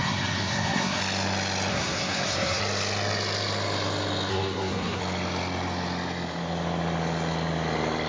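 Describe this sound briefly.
John Deere 7920 tractor's six-cylinder diesel running hard through an open straight exhaust pipe while pulling a laser land leveler loaded with soil.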